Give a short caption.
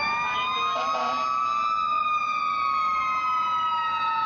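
Fire engine sirens wailing as the engines approach.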